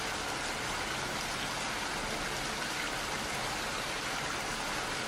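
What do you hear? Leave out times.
Steady rainfall, an even hiss that holds the same throughout.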